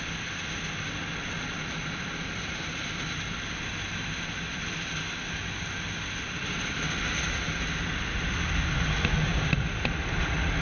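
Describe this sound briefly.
Jump plane's engines and propellers droning steadily as heard from inside the cabin.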